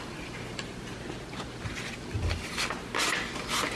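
Paper dollar bills being pulled from a clear acrylic cash holder and counted by hand: faint crisp rustles and flicks of the notes, with a few louder ones about three seconds in.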